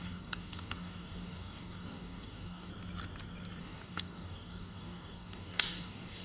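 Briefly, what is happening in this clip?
Scattered sharp plastic clicks and snaps as the back housing of a rearview-mirror dash camera is lifted and prised away from its front shell, about half a dozen of them.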